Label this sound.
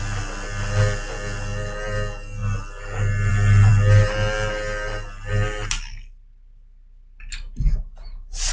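electric eraser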